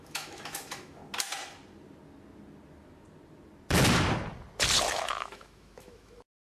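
A few short clicks of a scoped rifle being handled, then two loud rifle shots about a second apart, each a sharp crack that trails off briefly.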